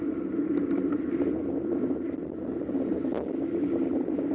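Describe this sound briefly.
Steady rushing noise of riding a bicycle along a paved road: wind on the microphone mixed with tyre and road noise, with no pitched engine sound.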